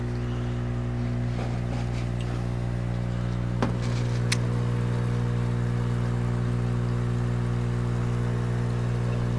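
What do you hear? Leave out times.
Hydroponic reservoir's pumps running.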